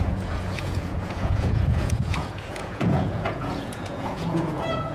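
Two brown bears wrestling in play: low scuffling sounds, a sharp thump about two and a half seconds in, and a brief high squeak near the end.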